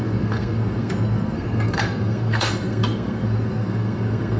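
Scattered light metal clinks and taps from a steel bench vise and hand tools being handled, about six in all, over a steady low hum.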